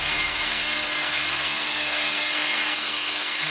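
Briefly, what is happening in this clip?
Table saw running and ripping a thin plywood panel: a steady blade whine with cutting noise.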